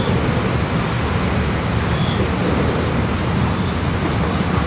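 Steady insect chorus: continuous high-pitched trilling, with three faint short chirps spread through it.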